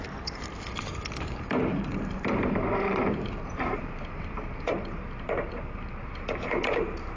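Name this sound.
trailer door latch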